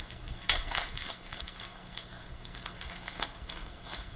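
Foil wrapper of a trading card pack crinkled and torn open by hand: faint scattered crackles, loudest about a second in.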